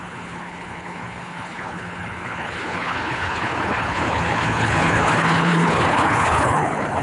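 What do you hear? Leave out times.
A car driving.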